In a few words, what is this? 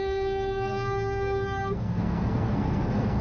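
train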